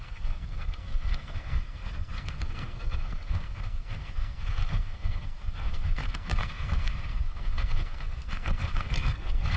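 Mountain bike riding over a dirt forest trail, heard from a chest-mounted camera: a steady low rumble of tyres and air, with frequent clicks and rattles from the bike over bumps.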